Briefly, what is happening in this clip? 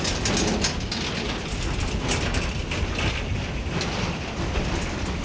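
A rake of steel open mineral wagons, with a brake van at the rear, rolling past at close range. Their wheels and couplings keep up a steady rumble with constant clicking and clanking.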